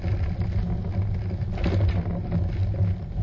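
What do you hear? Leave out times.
A bicycle rolling over a bumpy dirt track, heard through a GoPro action camera mounted on the bike: a steady low rumble with many small knocks and rattles from the bumps.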